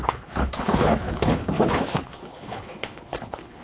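Pleated folding privacy curtain being slid along its track, a rustling clatter of quick clicks and rattles for about two and a half seconds that then dies down.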